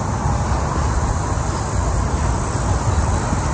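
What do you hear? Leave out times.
Steady outdoor insect chorus with a faint high, even trill, over a low rumble.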